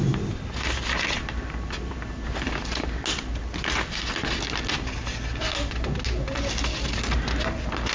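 Light paper crinkling and rustling with scattered small clicks as a folded paper tab is handled and pressed onto the edge of a thin Bible page.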